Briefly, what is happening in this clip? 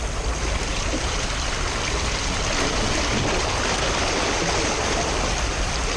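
Sea waves washing in and out among the rocks of a breakwater, swelling and easing, with a steady low wind rumble on the microphone.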